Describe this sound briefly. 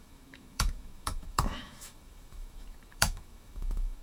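Computer keyboard being typed on: a run of faint, irregular key clicks.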